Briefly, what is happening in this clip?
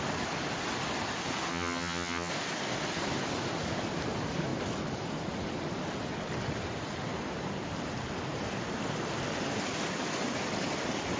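Ocean surf washing and breaking on rocks: a steady rushing noise that swells and eases slightly in level.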